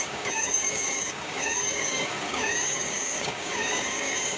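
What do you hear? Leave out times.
Benchtop drill press boring a hole in an aluminium part.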